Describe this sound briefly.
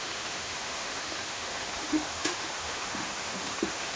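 Spinach and chicken frying in a pan: a steady sizzling hiss with a few light knocks against the pan.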